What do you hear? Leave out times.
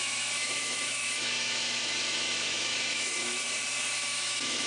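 Belt grinder running, its motor giving a steady hum, with repeated stretches of hissing grind as the blade of a vintage chef's knife is pressed to the belt.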